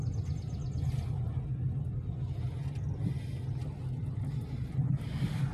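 Steady low rumble of a car's engine and tyre noise heard from inside the cabin while driving.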